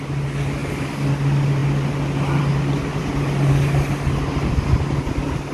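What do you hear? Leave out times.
Steady low drone of a train standing at the station, with gusts of wind on the microphone.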